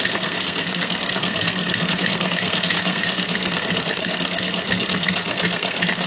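Sewing machine running steadily, a rapid even ticking of needle strokes as it stitches close along the edge of a neckline; it stops just before the end.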